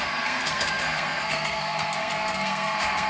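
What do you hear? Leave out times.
Model diesel locomotive running on the layout track: a steady engine-like hum with a few steady tones and light, regular clicking from the wheels.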